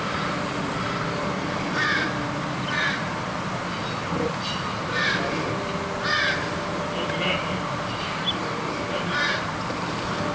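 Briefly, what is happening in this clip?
Short bird calls repeating at irregular intervals, roughly a dozen in all, over a faint steady background.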